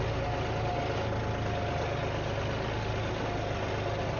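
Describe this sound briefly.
A John Deere tractor's diesel engine running under way, heard from the driver's seat.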